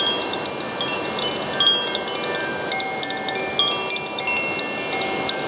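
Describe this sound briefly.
Koshi chime, a bamboo tube with tuned metal rods inside, swayed by hand so the clapper keeps striking the rods: a constant stream of overlapping clear ringing tones.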